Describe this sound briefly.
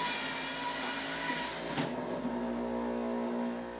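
Stainless-steel centrifugal juicer running, its motor whining steadily as produce is pressed down the feed chute.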